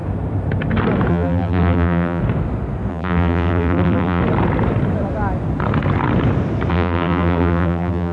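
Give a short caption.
A large fireworks display going off in repeated volleys of bangs and rapid crackling.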